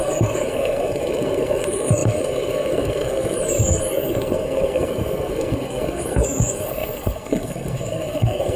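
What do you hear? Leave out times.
Spinner dolphins whistling underwater.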